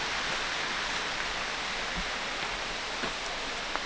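Steady rushing of a waterfall, an even, unbroken wash of falling water.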